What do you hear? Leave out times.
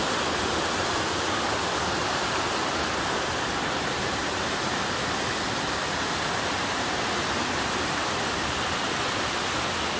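Fast mountain stream rushing over boulders in whitewater rapids.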